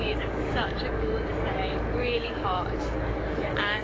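Tour boat's engine running steadily with a constant low drone, with people's voices over it.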